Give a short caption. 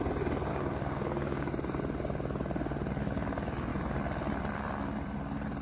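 Light skid-equipped helicopter approaching low and descending to land on snow, its rotor chopping steadily.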